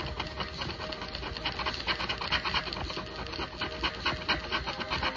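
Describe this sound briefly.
Wooden stylus scratching the black coating off a scratch-art board in quick, short back-and-forth strokes.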